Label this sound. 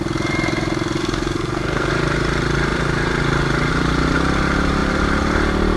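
dirt bike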